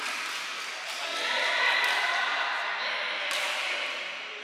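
Badminton hall sound: indistinct voices from the courts and the odd sharp racket hit on a shuttlecock, echoing in a large hall.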